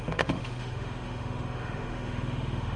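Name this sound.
vehicle engine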